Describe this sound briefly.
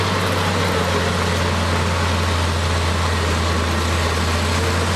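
Heavy diesel machinery engine noise running continuously, its low drone shifting between a few pitches in steps, with revs rising and falling.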